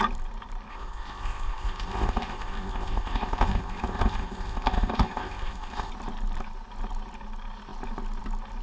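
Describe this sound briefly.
Mountain bike rolling fast down a dirt forest track: tyres crunching over gravel and dry leaves, with scattered rattles and knocks from the bike over bumps and a steady low rush of air on the microphone.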